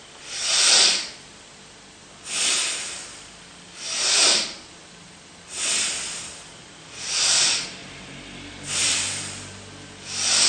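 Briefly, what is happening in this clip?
A woman breathing powerfully in and out through the nose, inhaling as each leg lifts and exhaling as it lowers.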